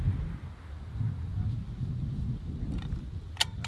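A low, irregular rumble, then two sharp metallic clicks near the end as the bolt of the suppressed sniper rifle is handled.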